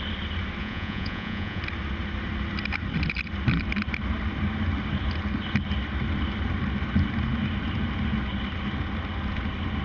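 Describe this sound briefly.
Cessna 172 single-engine propeller plane heard from inside the cabin.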